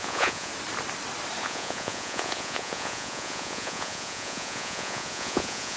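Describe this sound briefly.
Steady rushing of a nearby waterfall, with a few short knocks and rustles as a backpack is handled and a camera is taken out of it.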